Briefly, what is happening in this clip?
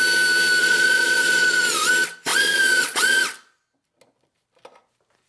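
Pneumatic air ratchet running a connecting-rod bolt out of a Briggs & Stratton Intek engine.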